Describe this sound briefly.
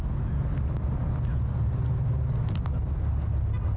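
A motor vehicle's steady low running drone.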